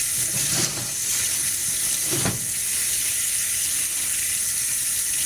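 Water running steadily from a lab sink's gooseneck faucet and splashing over gloved hands held in the stream.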